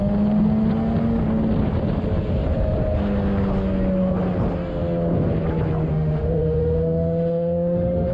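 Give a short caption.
Sport motorcycle engine at a steady cruise.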